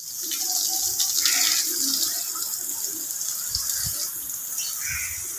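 Water running steadily from a hose pipe onto the lawn: a continuous hiss and splash that starts just after a moment of silence, with a few faint low thumps in the second half.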